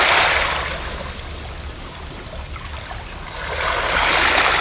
Torbay, UK - Calm Waves
Churchston Cove in Brixham. Calm waves recorded with a Tascam DR100 and DPA4060 microphones.
Brixham, Torbay, UK, 9 March 2015, 10:30